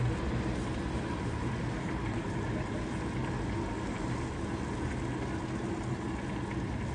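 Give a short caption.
Burners of a bottled-gas (LPG) oven running, a steady rushing noise with a low hum underneath.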